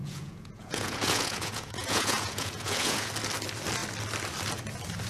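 White packing paper being unwrapped and crumpled by hand, a dense rustling and crinkling that starts about half a second in and keeps going.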